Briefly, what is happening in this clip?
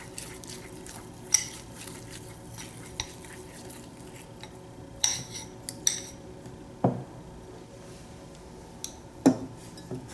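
Chopsticks stirring a thick sesame and peanut paste in a ceramic bowl, with quick irregular clicks as they tap and scrape the bowl's sides.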